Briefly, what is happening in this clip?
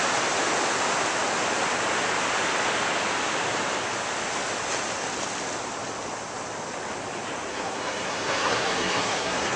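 Ocean surf breaking and washing up the beach: a continuous rushing that swells and ebbs.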